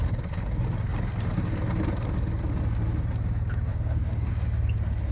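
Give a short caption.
Polaris Sportsman 570 ATV's single-cylinder engine running under load while plowing snow, with a few sharp knocks along the way. Late on.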